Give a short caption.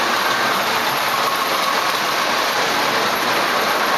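Ace Trains O gauge tinplate model locomotive and coaches running on tinplate track: a steady whirring rattle of motor and wheels that holds at an even level throughout.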